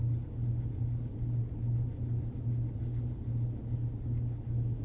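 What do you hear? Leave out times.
Steady low mechanical hum with a fast, even pulsing, as from a small electric motor running continuously.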